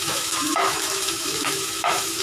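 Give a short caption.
Sliced onions sizzling loudly in hot oil in a nonstick kadai.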